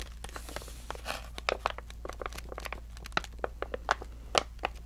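Close handling of product packaging: irregular crinkling with sharp taps and clicks, several a second.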